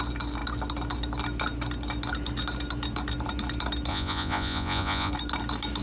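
A stirrer clicking and clinking rapidly and irregularly against the side of a container as citric acid is stirred into water, over a steady low hum.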